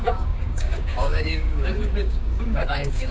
Public Bus, Koblenz, Deutschland - Bus to main station Koblenz
Two stations, from Löhr Center to main station, in a bus. Friday afternoon, people are talking.